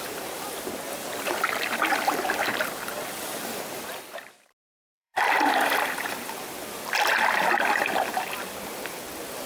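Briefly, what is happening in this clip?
Canoe paddle strokes in calm lake water.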